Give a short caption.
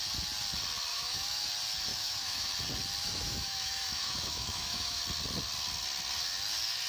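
Chainsaw in an Alaskan chainsaw mill ripping a slab lengthwise from a large ash log. The engine runs flat out under load, its pitch dipping and recovering as the cut goes on.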